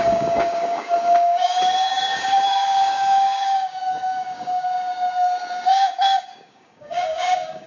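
Steam locomotive whistle: one long blast of about six seconds, rising slightly in pitch, followed a second later by a short second blast.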